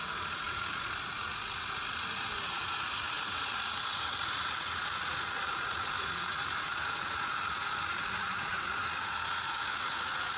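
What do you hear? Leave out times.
Small geared electric motor of a model toy tractor whirring steadily, a high gear whine with a rattling buzz.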